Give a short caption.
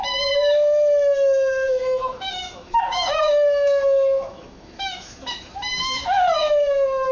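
West Highland white terrier howling, a string of about five long, drawn-out howls. Each howl slides down in pitch. The howling is set off by her squeaky chew toy.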